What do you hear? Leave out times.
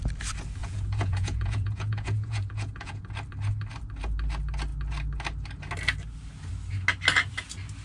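Gloved hands working at a truck's shift levers: quick clicks, small metallic rattles and cloth handling as a bandana is wrapped around a shift stick and chrome parts are handled.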